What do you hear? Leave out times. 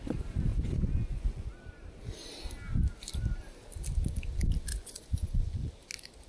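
Dull, irregular thumps and handling noise as a freshly caught redfin is picked up off dry ground and knocked on the head to dispatch it.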